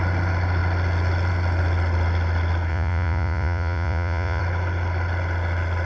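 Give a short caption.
Ursus 1604 tractor's diesel engine working under load as it pulls a reversible plough through the soil.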